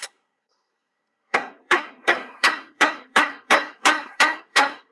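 Hammer blows on steel steering linkage, striking the arm to shock a tie rod end's tapered stud loose. The rapid, evenly spaced strikes begin about one and a half seconds in, about three a second, each with a short metallic ring.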